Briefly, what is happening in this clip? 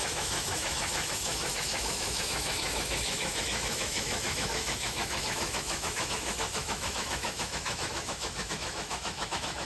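Two three-cylinder Bulleid light Pacific steam locomotives, Battle of Britain class 34070 Manston leading West Country class 21C127 Taw Valley, working a train past as a double header.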